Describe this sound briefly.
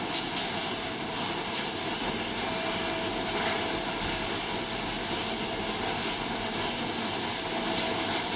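Steady hiss and hum of crab-processing machinery on a factory line, with the hiss strongest and high-pitched, and a few light clicks.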